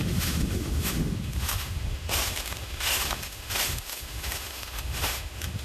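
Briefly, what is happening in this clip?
Footsteps crunching and crackling through dry, cut corn stalks and stubble.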